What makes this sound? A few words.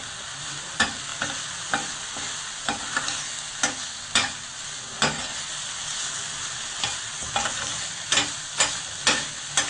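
frying pan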